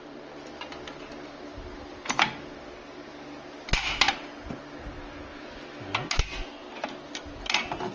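Tools and brake parts clanking and clicking as a drum brake is taken apart to reach a bad wheel cylinder, with loud clatters about four and six seconds in, over a steady low hum.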